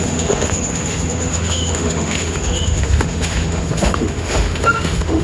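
Night insects trilling steadily: a high, fast-pulsing chirp that fades a little after halfway. Over it come scattered soft scuffs and clicks from a motorcycle being wheeled by hand with its engine off, and from footsteps in flip-flops on concrete.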